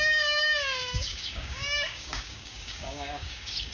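A young child's long, high-pitched wordless vocal sound, held for about a second and sliding slightly down in pitch. A shorter high sound follows near the middle, and a brief lower voice about three seconds in.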